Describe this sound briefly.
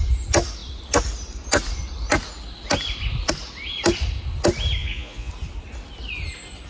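Wood being chopped with an axe.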